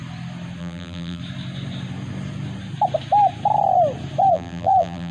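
A dove of the kind called tunjur cooing in a quick run of about five notes, starting about three seconds in; the middle note is longer and falls away in pitch.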